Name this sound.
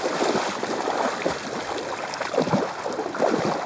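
water splashing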